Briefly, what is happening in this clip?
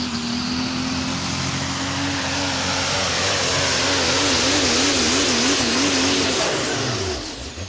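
Super stock diesel Dodge pickup pulling a sled at full throttle: its multi-turbocharged diesel runs loud and hard, its note climbing slowly.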